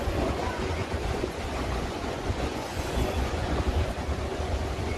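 Strong wind buffeting the microphone: a gusty low rumble that comes and goes in uneven pulses.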